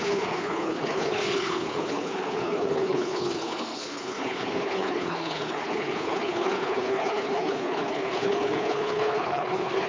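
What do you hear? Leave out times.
A pack of late model stock cars racing on a short oval, their V8 engines at full throttle in many overlapping notes that rise and fall in pitch as the cars sweep past.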